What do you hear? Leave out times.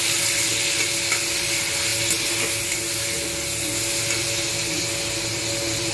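Potato chunks sizzling steadily in hot oil in a kadai, with a metal spatula stirring and turning them in the pan.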